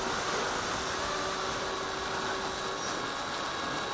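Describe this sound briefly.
AXN Floater Jet RC foam plane in flight: wind rushing over the microphone, with the steady whine of its electric motor and propeller.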